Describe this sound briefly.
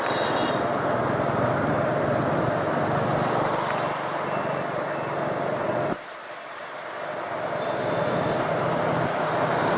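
Riding a motor scooter through city street traffic.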